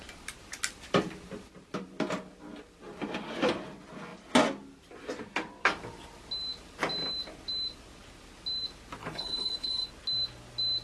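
Baking tray sliding into a Zolele countertop air fryer oven with knocks and clatter, then a run of short high beeps from its control panel as it is set to 200 °C for 17 minutes. Near the end the oven starts running with a low steady hum.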